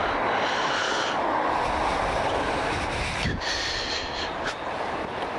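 Yamaha MT-09 three-cylinder motorcycle being ridden: a loud, steady rush of wind and engine noise, with a short click about three seconds in.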